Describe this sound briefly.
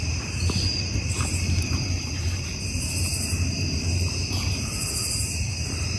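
Evening chorus of crickets and other insects.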